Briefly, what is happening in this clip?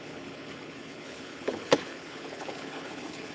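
Tractor engine running steadily.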